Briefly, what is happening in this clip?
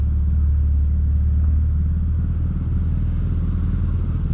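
A small Hero Honda motorcycle's engine running steadily while riding at low speed.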